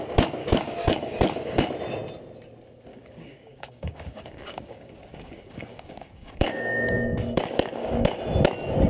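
9mm Glock pistol firing: a quick string of six shots about three a second, a gap of several seconds, then another run of shots starting about six and a half seconds in. Steel plate targets ring with a clang as they are hit.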